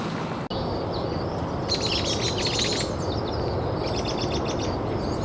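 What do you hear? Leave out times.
Small songbirds chirping and trilling over a steady low background rumble: a quick cluster of chirps.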